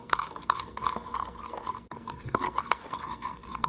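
Metal spoon stirring a seasoning mix in a small bowl, with quick scrapes and taps against the bowl, about three a second, and a short break about one and a half seconds in.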